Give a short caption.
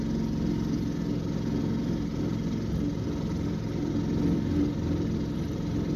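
An engine running steadily at an even pace, heard from inside a car cabin.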